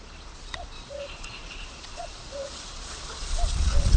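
A bird calling a two-note call, a higher note then a lower steady one, three times about a second and a half apart, with fainter high chirps behind it. A low rumble builds near the end and becomes the loudest sound.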